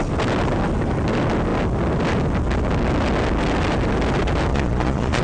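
Strong wind buffeting the microphone on an open boat deck: a loud, steady rumbling roar that hides almost everything else.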